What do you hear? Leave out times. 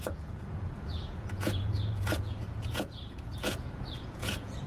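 Kitchen knife chopping an onion on a wooden cutting board.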